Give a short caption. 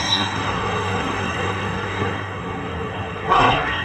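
An electric suburban train moving past.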